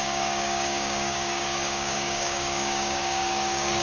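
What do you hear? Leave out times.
Steady electrical hum with faint hiss: the room tone of a quiet room.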